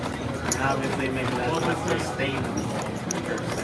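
Casino chips clicking a few times as they are handled and set down on a chip stack, under background chatter.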